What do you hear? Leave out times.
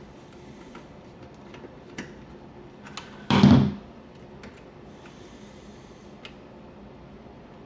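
Scattered small clicks and scrapes of a screwdriver working a screw terminal and handling the wires.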